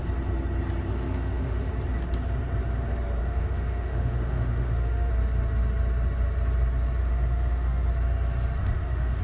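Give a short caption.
DAF DB250 double-decker bus's diesel engine running under a steady low rumble.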